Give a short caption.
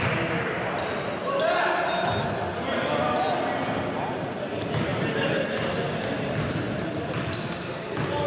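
An indoor basketball game: the ball bouncing on the hardwood court amid players' shouted voices, all echoing in the large gym.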